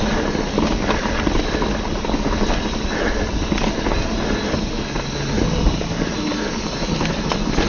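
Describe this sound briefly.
Mountain bike rolling along a dirt trail: steady tyre and trail noise with many small rattles and clicks from the bike, and wind on the microphone.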